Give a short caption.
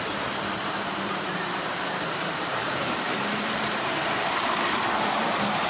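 Three-rail model trains running on tubular tinplate track.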